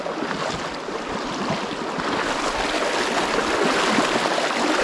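Shallow, rocky mountain stream rushing steadily close by. A low rumble comes in near the end.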